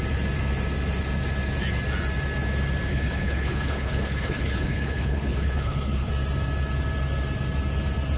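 Helicopter heard from inside the cabin in steady flight: a loud, even rotor and engine drone with a constant high whine over it.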